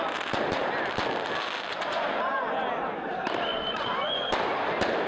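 A string of sharp bangs and cracks going off irregularly, a few each second, over the shouting of a crowd. A steady high whistle sounds for about a second, starting about three seconds in.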